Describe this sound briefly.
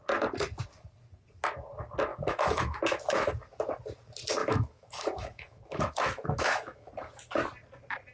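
Kittens batting at a plastic Tower of Tracks cat toy: the balls rattle and roll around its plastic tracks in irregular spells, with sharp clicks and knocks between them.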